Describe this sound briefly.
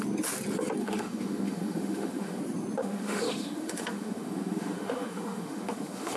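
Light wooden clicks and knocks, irregularly spaced, as teak hive frames are set one by one into a wooden eight-frame beehive box. A steady low background hum runs underneath.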